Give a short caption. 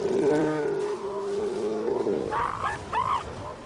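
Southern elephant seals calling.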